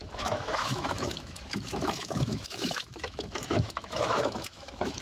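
Irregular sloshing and splashing of water in shallow swamp water and mud.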